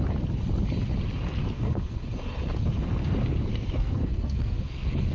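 Wind buffeting a GoPro Hero 7's microphone as a mountain bike rides fast down a dirt trail, with tyre noise and frequent clicks and knocks from the bike rattling over the rough ground.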